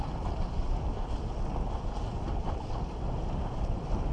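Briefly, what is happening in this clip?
Wind buffeting the microphone, a steady low rumble, over the rush and splash of water along a windsurf raceboard's hull as it sails.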